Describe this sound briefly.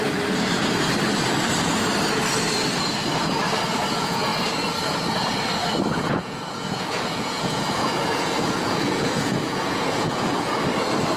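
Freight train wagons rolling past at close range: a steady rumble of steel wheels on rail, with faint thin squeals from the wheels and a couple of sharp clanks from the wagons.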